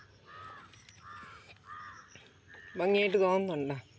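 A crow cawing, about five short caws in a row, each about half a second apart. A person's voice cuts in near the end and is the loudest sound.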